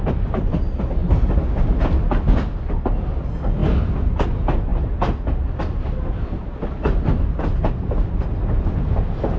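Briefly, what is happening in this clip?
Train wheels clacking over the rail joints as the train runs, over a steady low rumble.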